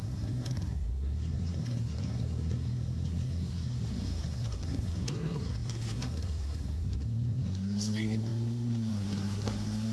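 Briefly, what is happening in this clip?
An off-road 4x4's engine pulling slowly through icy water, its revs rising and falling several times as the driver works the throttle.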